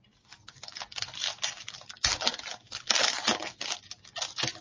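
A Mosaic football card pack's foil wrapper crinkling and tearing as it is opened by hand, a dense run of rustles and small crackles, with a soft thump a little past two seconds in.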